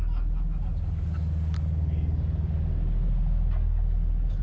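Sportfishing boat's engines running steadily under way, a low steady drone with wind and water noise over it.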